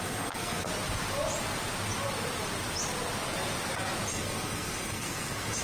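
A few light clicks and taps of a hand trowel working roofing tar at metal flashing, the sharpest about half a second in, over faint outdoor ambience with small, high bird chirps.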